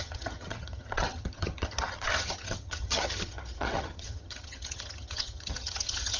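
Foil trading-card pack from a Panini Pantheon football box crinkling in the hands and being torn open, a run of sharp, irregular crinkles and rips.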